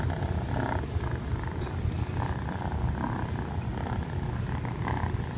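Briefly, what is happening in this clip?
Domestic cat purring steadily throughout.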